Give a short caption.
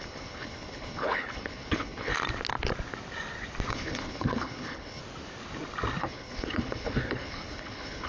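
Seawater sloshing and gurgling around a camera in a waterproof housing as it moves at and under the surface, broken by several sharp knocks and splashes.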